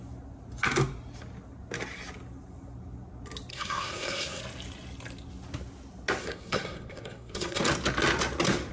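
Plastic travel mug and paper cup being handled on a kitchen counter: clicks as the mug's lid comes off, a short soft pour of coffee from the paper cup into the mug, then a quick run of clicks and knocks as the lid goes back on and the cup is set down, loudest near the end.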